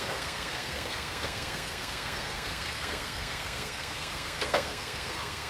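Steady hurricane rain falling, faint and even, with two louder drops hitting close by in quick succession about three-quarters of the way through.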